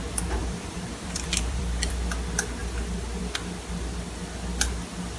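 Princess parrot grinding ("crisping") its beak: about ten short, sharp clicks at irregular intervals as the mandibles rub together. This is the sign of a relaxed, content bird settling to sleep. A low steady hum runs underneath.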